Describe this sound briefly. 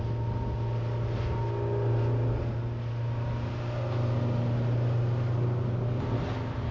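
Motorboat running at speed: a steady engine drone over rushing water and spray from the hull cutting through choppy sea, with a few splashes as it meets the waves.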